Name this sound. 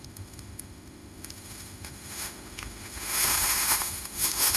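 footsteps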